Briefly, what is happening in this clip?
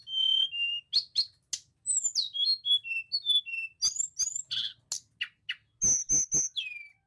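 Male hill blue flycatcher (tledekan gunung, sulingan) singing vigorously. Phrase after phrase of fast, high, fluttering whistles are mixed with sharp clicks.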